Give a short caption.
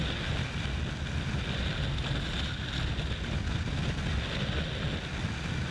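Ducati sport bike's engine running hard at freeway speed under a steady rush of wind noise.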